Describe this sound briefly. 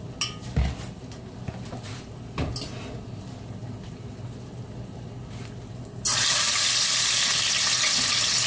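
Seasoned chicken pieces sizzling in hot cooking oil in a large aluminium pot as they begin to brown.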